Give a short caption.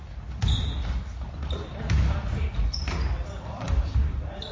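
Basketball dribbled on a hardwood gym floor.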